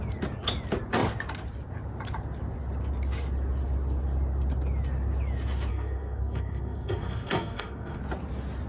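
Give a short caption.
Irregular sharp knocks, clicks and scrapes from gloved hands and a tool working at a house's roof eave and soffit.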